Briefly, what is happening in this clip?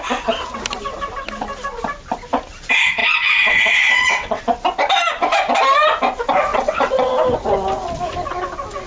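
A flock of Silver Spangled Appenzeller Spitzhauben chickens clucking and calling, many short calls overlapping.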